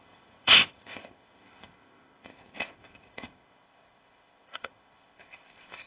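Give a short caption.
Scattered metallic clicks and clinks of pliers, small brass screws and nuts, and metal radiator parts being handled during disassembly.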